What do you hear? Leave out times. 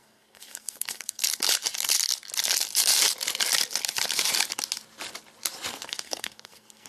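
A foil trading-card pack wrapper from a box of 13-14 Elite Basketball crinkling and tearing as it is torn open by hand. A few light clicks come first.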